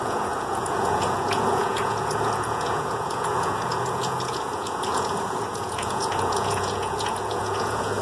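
Puppies eating wet food from an open tin: faint chewing with many small scattered clicks.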